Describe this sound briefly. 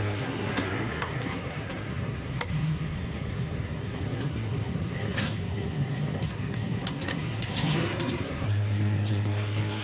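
Motor vehicles running nearby.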